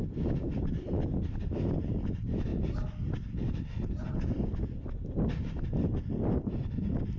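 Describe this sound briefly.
Wind rumbling over a body-worn action camera's microphone while running on pavement, with the runner's repeated footfalls and hard breathing.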